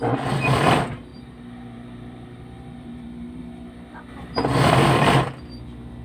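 Straight-stitch sewing machine stitching an edge seam on a T-shirt, run in two short bursts of about a second each: one just after the start, one about two-thirds of the way through. A steady low hum sounds between the bursts.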